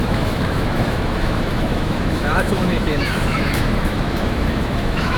HSR Zuoying Station, Taiwan - In the station hall
In the station hall, trunk